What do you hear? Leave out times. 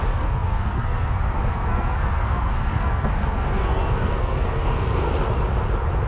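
Steady low road and engine rumble from a moving vehicle.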